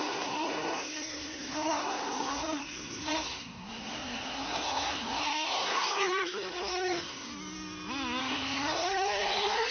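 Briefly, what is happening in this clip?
Traxxas Revo 3.3's 3.3 cc two-stroke nitro engine revving up and down again and again under hard driving, its pitch rising and falling with each burst of throttle and dropping away briefly several times.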